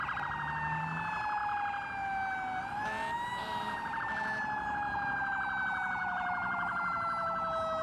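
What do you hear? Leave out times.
Fire engine sirens.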